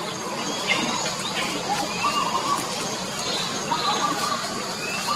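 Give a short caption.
Tropical forest ambience.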